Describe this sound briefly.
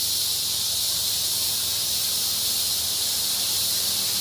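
Steady high-pitched hiss of a forest insect chorus, with a couple of faint clicks.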